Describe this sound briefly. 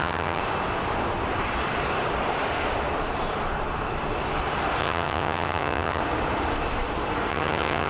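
Airliner jet engine noise: a loud, steady rumble and hiss with no letup.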